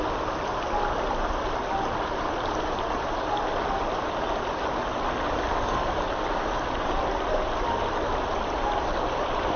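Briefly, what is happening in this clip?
Glacier-fed mountain stream rushing steadily over stones.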